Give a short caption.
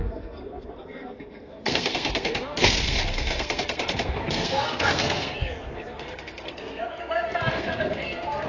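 Distant ordnance detonations.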